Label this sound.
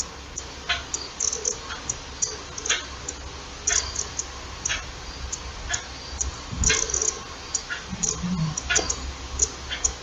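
crochet hook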